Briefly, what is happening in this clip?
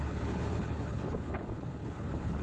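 Motorcycle riding along a road.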